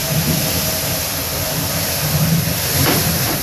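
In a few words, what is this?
room tone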